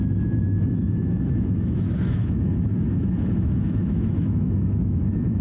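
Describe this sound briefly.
Cabin noise of a Boeing 737-800 rolling down the runway for takeoff: a steady deep roar of its CFM56 turbofans at high thrust mixed with runway rumble.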